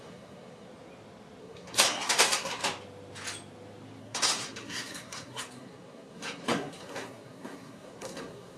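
Rummaging through a toolbox drawer: metal tools clinking and rattling in a series of short bursts, the loudest about one and a half seconds in.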